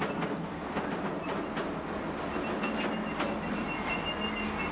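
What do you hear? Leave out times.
Steel-coil freight wagons rolling past, wheels clicking over the rail joints in a steady rumble.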